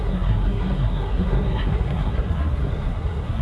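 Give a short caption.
Steady low rumble of a train running past, with a few faint scattered clicks.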